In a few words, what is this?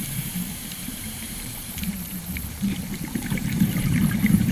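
scuba bubbles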